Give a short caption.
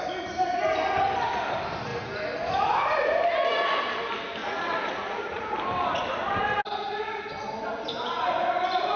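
A basketball being dribbled on a hardwood gym floor, with indistinct voices of players and onlookers going on almost throughout, in the reverberant sound of a large gym.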